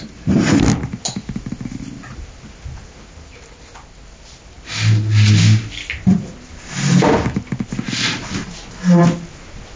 mesa golpe / hit table
knock, wood